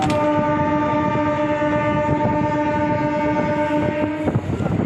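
Train horn blown in one steady note for about four seconds, then cut off, over the running noise of a moving train heard from on board.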